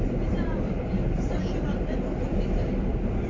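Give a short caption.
Inside a Polish EN57 electric multiple unit running across a steel truss railway bridge: a steady rumble of wheels on rail, with scattered clicks and rattles.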